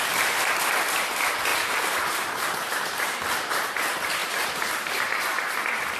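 Audience applauding, many hands clapping in a steady, dense patter.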